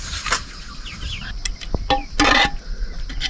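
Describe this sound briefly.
Metal dishes and spoons clinking now and then, with a few sharp clanks, over a steady high chirring of crickets.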